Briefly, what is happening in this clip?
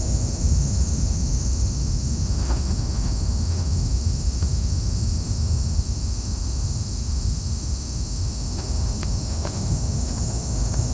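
Steady chorus of insects, most likely crickets, a continuous high-pitched trill that never breaks, over a low rumble and a few faint ticks.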